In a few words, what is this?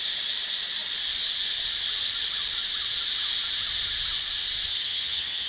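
insects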